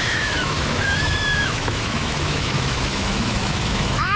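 Steady rush of splash-pad water jets and sprays splashing down, with faint children's voices in the first couple of seconds. Near the end a long, steady, high-pitched squeal starts, louder than the water.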